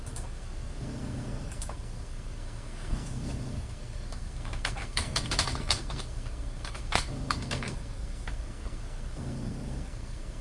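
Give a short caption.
Typing on a computer keyboard.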